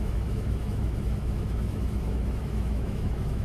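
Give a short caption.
Ford Trimotor's radial engines running, heard from inside the cabin as a loud, steady, low drone.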